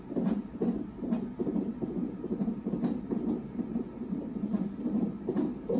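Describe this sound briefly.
A fetal heart monitor's Doppler ultrasound transducer playing the unborn baby's heartbeat through its speaker: a fast, steady, rhythmic pulse, with scattered sharp clicks over it.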